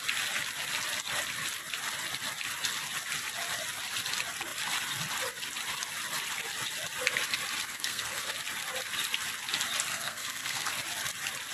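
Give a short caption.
Heavy rain falling steadily: an even hiss dotted with many small ticks of drops, over water rushing in a rain-swollen canal.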